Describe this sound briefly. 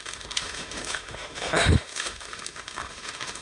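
Plastic courier mailing bag crinkling and rustling as hands pull it open and dig inside.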